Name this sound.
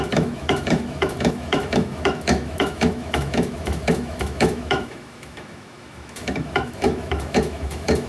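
bat roller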